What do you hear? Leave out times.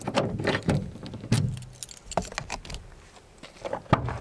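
A bunch of keys jangling and clicking as a key is worked in the lock of a white camper van's door.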